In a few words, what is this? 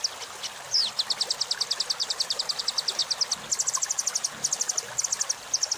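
nuthatch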